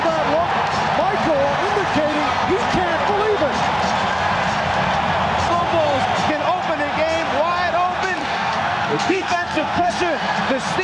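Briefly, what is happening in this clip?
Basketball arena crowd noise, a loud steady roar of cheering throughout, with sneakers squeaking on the hardwood court and the occasional thud of the ball bouncing.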